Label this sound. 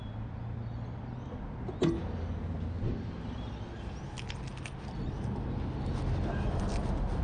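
traffic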